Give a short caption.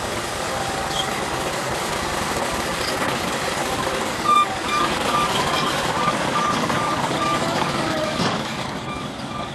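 Heavy diesel engines of a Shantui crawler bulldozer and a tipping dump truck running steadily as the dozer pushes earth.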